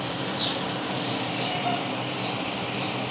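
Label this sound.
hum and chirps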